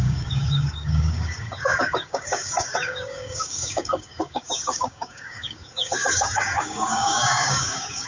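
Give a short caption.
Aseel chickens clucking, short clucks coming in quick runs on and off throughout.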